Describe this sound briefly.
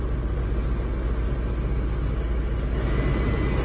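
Car air-conditioning blower fan running over a steady low engine idle.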